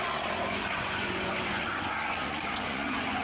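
P-51C Mustang's Packard Merlin V-12 engine and propeller running steadily in flight.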